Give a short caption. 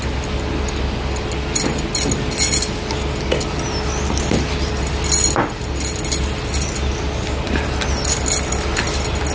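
Small clinks and taps of painting tools being handled on a tabletop.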